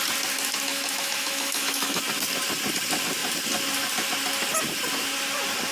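Irregular metallic clicking and ticking as a Volvo D13 engine is turned over by hand with a tool to line up the camshaft marks for valve adjustment. A sharp click comes just after the start, and a faint hum comes and goes.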